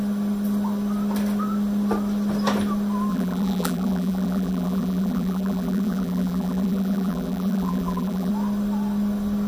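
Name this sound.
tractor engine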